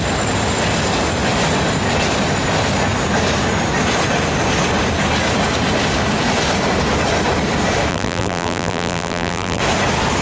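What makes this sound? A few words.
freight train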